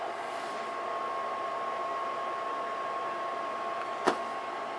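Room tone: a steady hiss with a thin, high, steady whine, and one sharp click about four seconds in as a hand comes up to the recording device.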